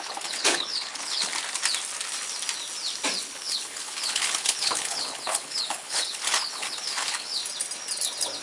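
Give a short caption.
A plastic sheet crinkling and rustling as hands press out dough on it. Throughout, a bird chirps a rapid series of short, falling high notes.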